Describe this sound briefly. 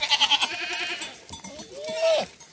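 Goats bleating again and again in long wavering calls, with a bell clinking now and then between them.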